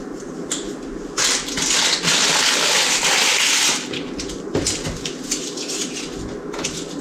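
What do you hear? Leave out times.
Packaging being handled: plastic and paper wrapping crinkling.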